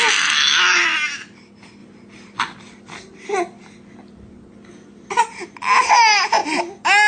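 A baby crying: a short breathy outburst near the start, a few small sounds, then from about halfway loud wailing cries that rise and fall in pitch.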